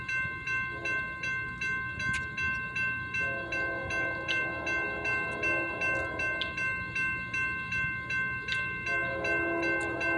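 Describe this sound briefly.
Railroad grade crossing bell ringing steadily with the warning signals active.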